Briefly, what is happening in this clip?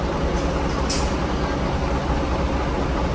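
Large coach's diesel engine running, a steady low rumble.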